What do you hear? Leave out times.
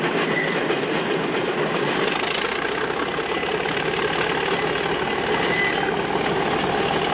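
Freight train hauled by a British Rail Class 37 diesel locomotive passing close by on a curve.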